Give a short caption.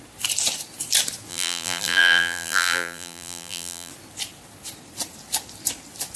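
Clear glitter slime being squeezed and stretched by hand, making sticky crackling and small popping sounds.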